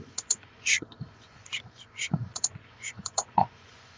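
Irregular short clicks and taps of a computer mouse and keyboard, with a few faint breathy murmurs among them.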